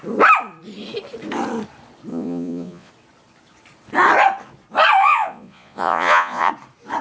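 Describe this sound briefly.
Two dogs play-fighting.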